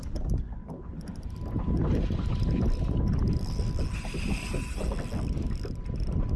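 Wind rumbling on the microphone over water slapping around a small boat, growing louder about one and a half seconds in, with a faint steady high tone throughout.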